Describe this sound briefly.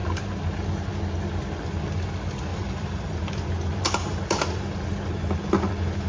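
Steady low kitchen hum.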